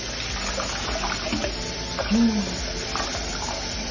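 Kitchen faucet running steadily, its stream splashing over a tumbler and straw being rinsed in the sink.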